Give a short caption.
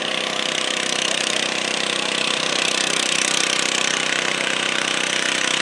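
Stock garden tractor engine running hard under load as it drags a weighted stoneboat sled, with the sled's blade scraping through the dirt. The steady, rough engine note grows gradually louder through the pull.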